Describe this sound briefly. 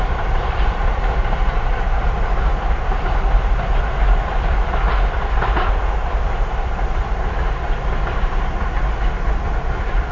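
ST43 diesel-electric locomotive (Romanian 060DA) hauling a freight train away into the distance: a steady diesel rumble with wheels running on the rails and a few faint knocks.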